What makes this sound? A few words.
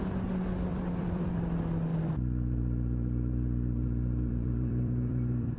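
motorcycle engine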